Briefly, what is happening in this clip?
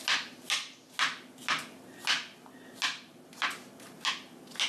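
Kitchen knife chopping a zucchini on a plastic cutting board.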